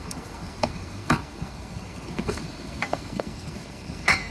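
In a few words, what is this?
knocking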